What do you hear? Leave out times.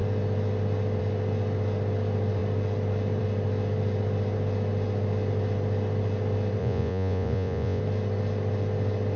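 Vending machine humming: a steady low hum with a fainter, higher steady tone above it, unchanging throughout.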